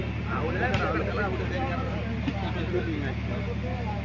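Crowd of spectators chattering, many voices overlapping, over a steady low hum. A sharp knock comes about a second in.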